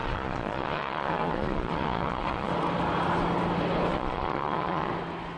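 Jet airliner's engines running on the runway as it moves past and away: a steady, loud rush of engine noise over a constant low hum, swelling and easing a few times, then fading out quickly near the end.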